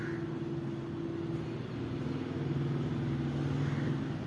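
Street traffic: a motor vehicle's engine running steadily nearby, its pitch shifting about one and a half seconds in.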